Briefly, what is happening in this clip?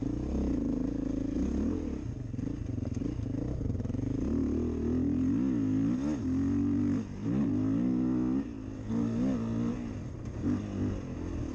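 Beta 430RR four-stroke single-cylinder dirt bike engine being ridden, its revs rising and falling with the throttle.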